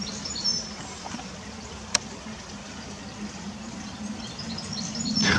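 Outdoor ambience with small birds chirping faintly in short high twitters near the start and again near the end, over a steady low background hum. A single sharp click comes about two seconds in, and a brief louder rushing sound just before the end.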